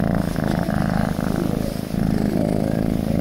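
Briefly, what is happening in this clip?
Four-month-old British Shorthair kitten purring steadily close to the microphone, the purr swelling and easing with each breath.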